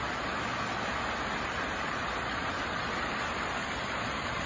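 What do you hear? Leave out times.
Steady rush of a shallow creek running over rocks and riffles.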